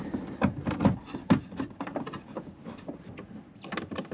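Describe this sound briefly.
Irregular knocks, clicks and scraping of parts and tools being handled, with a few sharper raps scattered through.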